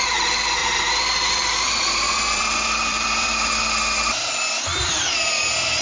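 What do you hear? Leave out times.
Electric drill boring into timber.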